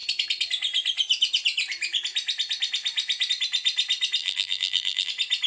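Lovebird ngekek: one long, unbroken run of rapid, sharp, high chattering notes. This is the long ngekek that fanciers prize in fighter lovebirds.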